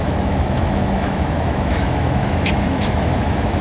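City street ambience: a steady low rumble of road traffic with no voices.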